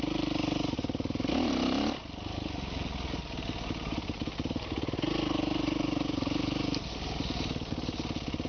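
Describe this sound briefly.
Dirt bike engine revving up and falling back again and again as the throttle is worked on a trail ride, with wind and trail noise.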